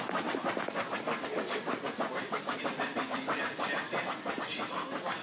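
A dog gnawing on a bone: a rapid run of scraping, rasping strokes, with a few sharp clicks of teeth on bone in the first second.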